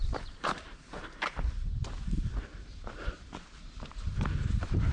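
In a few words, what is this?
footsteps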